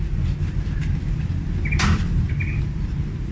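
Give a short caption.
Gloved hands working potting soil into a plastic plant pot.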